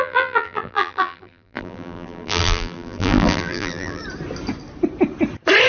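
High-pitched laughter in quick repeated bursts, then a loud burst of noise, and more laughter near the end.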